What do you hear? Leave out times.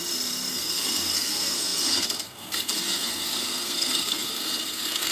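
Bowl gouge cutting into a spinning locust blank on a wood lathe: a steady, rough hissing scrape as shavings come off, broken by a few short breaks where the cut stops.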